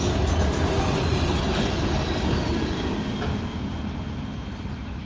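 Freight cars (autoracks and tank cars) rolling past, wheels clicking over the rail joints. The sound fades over the last couple of seconds as the end of the train moves away.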